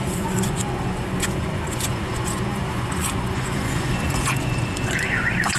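A steady low mechanical hum, like a motor or engine running, with faint scattered clicks. About five seconds in there is a short high warbling chirp, ending in a sharp click.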